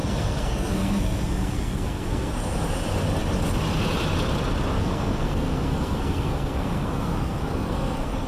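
Wind buffeting the microphone outdoors: a steady, uneven low rumble with a hiss above it, and no distinct event standing out.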